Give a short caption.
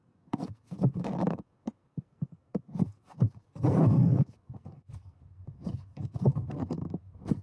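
Hand embroidery close to the microphone: an embroidery needle pushed through fabric and pink thread drawn through it for chain stitch, with fingers rubbing and scraping the cloth.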